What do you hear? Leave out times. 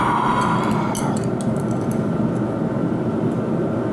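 Steady low room hum with light clicks of chopsticks against a small ceramic bowl.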